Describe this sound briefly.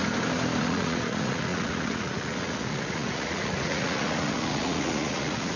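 Busy street traffic heard from a bicycle: the engines of jeepneys and other vehicles running close by over a steady road noise.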